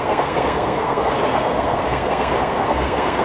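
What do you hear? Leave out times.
JR Freight container train passing at speed.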